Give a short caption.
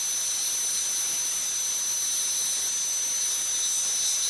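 Vacuum cleaner running with its hose held to the head, a loud steady rush of suction with a high whine.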